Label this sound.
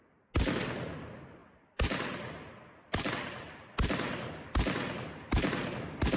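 rifle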